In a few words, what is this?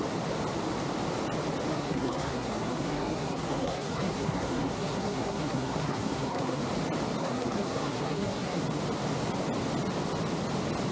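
waterfall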